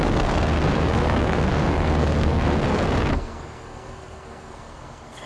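Discharge air from the condenser fan of a 1983 General Electric Executive Weathertron heat pump, running in cool mode, buffeting the microphone held over its top grille: a loud rush that cuts off about three and a half seconds in. After that, the unit's steady hum with several steady tones.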